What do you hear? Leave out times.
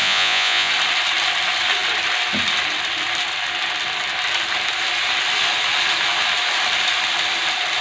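Dosa batter sizzling on a hot, oiled iron tawa.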